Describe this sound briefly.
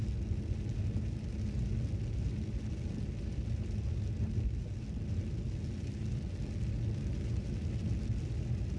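Inside the cabin of a Toyota Celsior (UCF31) driving on a wet road in rain: a steady low road rumble with tyre hiss on the wet surface.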